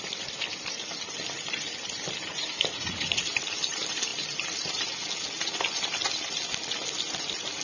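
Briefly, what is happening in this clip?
Rohu fish pieces frying in hot oil in a wok.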